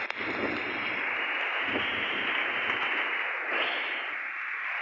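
Heavy rain with strong gusting wind: a loud, steady hiss, with low rumbles from the gusts that die down about two-thirds of the way through.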